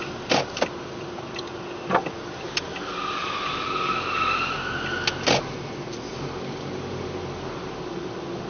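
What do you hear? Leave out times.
Car driving slowly through a multi-storey car park, its tyres squealing on the smooth coated floor while turning.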